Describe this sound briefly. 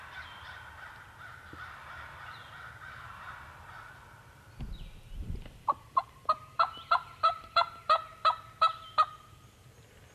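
Wild turkeys calling: two long, faint stretches of distant sound.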